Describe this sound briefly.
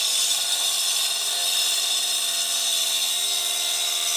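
Milwaukee M18 Fuel 9-inch cordless cutoff saw with its stock segmented diamond blade cutting wet through a concrete paver: a steady high-pitched whine with a gritty grinding hiss.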